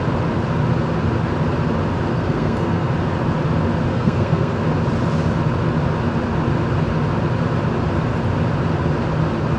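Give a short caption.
Electric desk circulator fan running steadily, a constant noise with a low hum.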